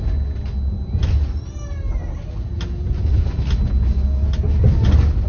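Interior of a Wright StreetDeck Electroliner battery-electric double-decker bus on the move: a steady low road and tyre rumble with scattered rattles and knocks from the body. A brief high, wavering cry sounds about a second in.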